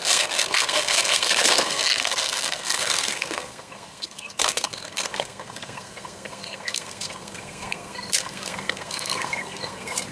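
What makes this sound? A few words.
splashing and birds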